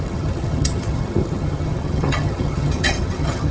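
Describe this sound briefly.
Grooming scissors snipping through a Maltese puppy's matted fur.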